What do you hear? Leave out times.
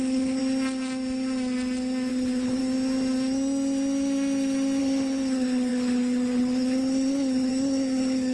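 TBS Discovery Pro quadcopter's motors and propellers whining at a steady pitch, heard close up from the camera on the airframe.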